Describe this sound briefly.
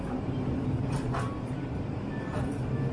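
Supermarket ambience: a steady low rumble and hum.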